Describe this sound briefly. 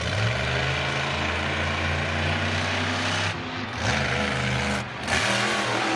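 Mini monster truck's engine running with a steady low note, revving up hard in several surges as the truck drives over the grass.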